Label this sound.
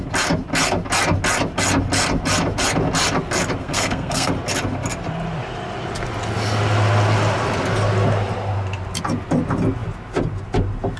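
ratchet wrench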